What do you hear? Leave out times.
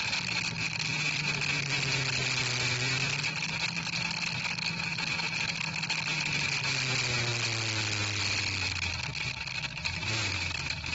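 Snowmobile engine running along a trail, its pitch rising and falling several times as the throttle is opened and eased.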